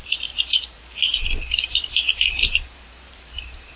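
Computer keyboard typing: a quick run of key clicks for most of the first three seconds, then it stops.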